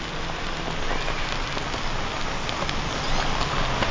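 Beaten-egg omelette frying in butter in a nonstick pan: a steady sizzle with many small crackles.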